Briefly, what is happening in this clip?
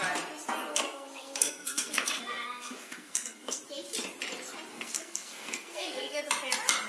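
Clinking and clattering of small bowls, dishes and chopsticks being handled on a table, repeated clicks throughout, with children's voices over it.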